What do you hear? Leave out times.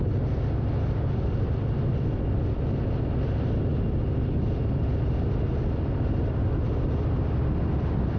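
Harley-Davidson V-twin motorcycle running steadily at riding speed, a constant low engine drone mixed with an even rush of wind and road noise.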